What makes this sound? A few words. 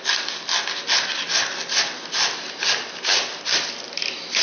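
knife cutting cabbage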